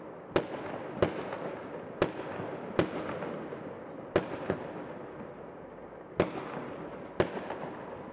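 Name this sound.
fireworks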